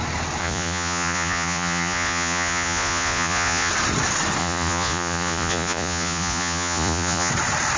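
1985 CUCV's 6.2-litre V8 diesel idling steadily, warmed up.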